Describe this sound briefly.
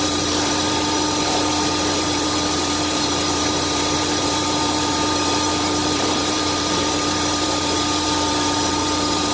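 CNC router running steadily.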